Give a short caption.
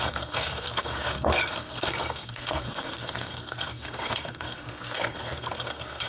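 Gloved hands mixing cracked crab pieces with chopped seasonings in a glass bowl: shells clicking and scraping against each other and the bowl.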